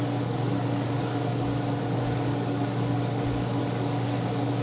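Steady motor hum, a low drone with a few faint held tones above it, holding unchanged.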